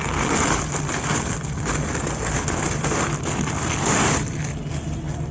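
Clear plastic packaging bag crinkling and rustling as hands handle and open it, with a louder burst of crinkling about four seconds in and quieter rustling near the end.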